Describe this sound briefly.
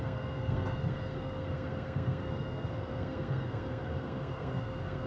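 KiHa 183-series diesel railcar running, heard from inside: a steady running noise with a faint steady tone.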